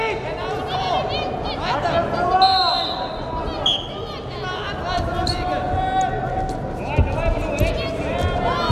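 Wrestling shoes squeaking on the mat as two wrestlers grapple, with short whistle blasts just after the start and around two to three seconds in, over voices shouting in a large hall.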